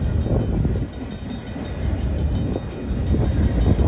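Freight train of covered hopper cars rolling past: a steady low rumble of steel wheels on rail, with irregular clacks as the wheel sets go by.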